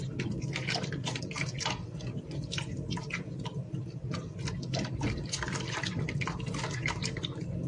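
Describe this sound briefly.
Spatula stirring starch thickening in a pot of hot water: faint, irregular wet clicks and plops against the pan, over a steady low hum.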